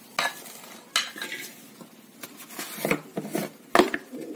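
A spoon clinking against a stainless-steel bowl as spice powder is spooned in: about five sharp clinks, spread unevenly.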